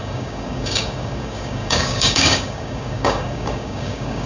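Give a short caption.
Scissors snipping wool yarn: a few short sharp snips.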